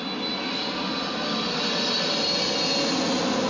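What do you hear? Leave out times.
Boeing 777-200LR's twin General Electric GE90 turbofans at approach power as the airliner passes low overhead on final approach, gear down.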